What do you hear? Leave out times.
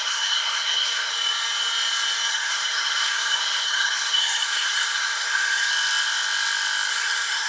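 Electric-motor oil friction test rig running under a 1 kg lever load, its spinning ring rubbing metal-on-metal against a sample lubricated with 5W-30 engine oil: a steady high-pitched whine over a low mains hum.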